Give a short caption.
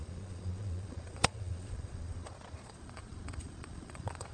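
Inside a passenger rail coach.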